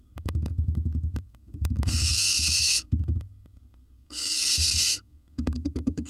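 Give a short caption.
Barn owl hissing calls.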